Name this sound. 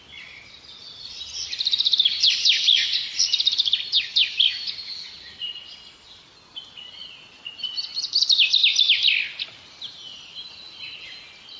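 bird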